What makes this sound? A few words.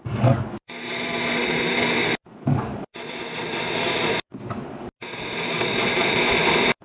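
water dispenser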